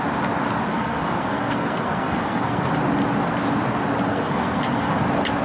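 A motor vehicle's engine running steadily: a low rumble with a steady low hum, and a few light clicks over it.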